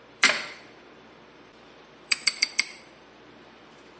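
Metal spoon clinking against a small glass jar of salt while scooping: one sharp ringing clink about half a second in, then four quick clinks close together near the middle.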